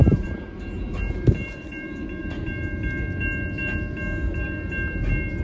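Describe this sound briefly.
Grade-crossing warning bell ringing steadily over the low rumble of a passing double-stack freight train.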